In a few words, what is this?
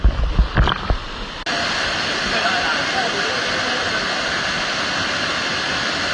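river water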